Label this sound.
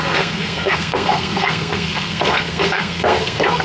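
stirring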